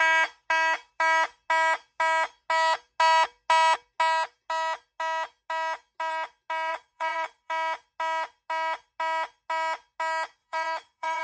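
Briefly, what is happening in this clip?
Fire alarm horns sounding in alarm during a system test.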